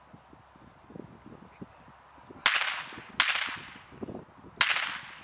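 Three gunshots, most likely from a blank-firing pistol, each a sharp crack with a trailing echo. The first two come close together and the third follows about a second and a half later.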